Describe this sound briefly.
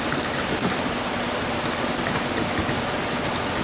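Typing on a computer keyboard: light, irregular key clicks over a steady background hiss.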